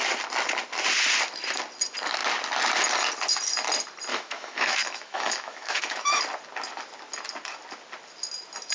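A shiny Christmas gift bag of dog toys crinkling and rustling in irregular bursts as a Shiba Inu bites, noses and tugs at it to get at the toys inside.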